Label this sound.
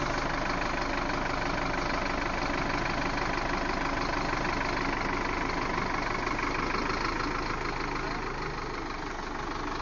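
tractor engine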